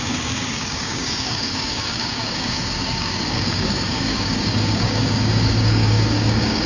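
Tattoo machine running with a steady motor buzz and hum while it works on skin, a higher hiss growing stronger about a second in.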